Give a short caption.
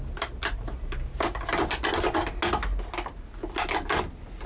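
Ribbed plastic cover of an office-chair gas-lift cylinder being worked by hand to fit it: irregular plastic clicks, rattles and knocks, a few of them louder.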